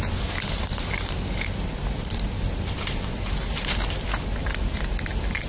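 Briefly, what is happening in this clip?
Two cats crunching dry kibble.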